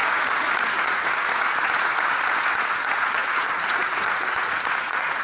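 Audience applauding: many hands clapping at once in a dense, steady wash, easing slightly near the end.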